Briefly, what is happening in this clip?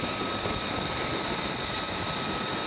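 F-35C Lightning II jet engines running on a carrier flight deck: a steady rushing roar with a high whine held at several fixed pitches.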